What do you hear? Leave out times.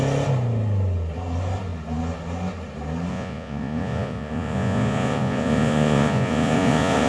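Mitsubishi Triton's 2.8-litre 4M40 turbo-diesel four-cylinder, running on newly fitted injectors.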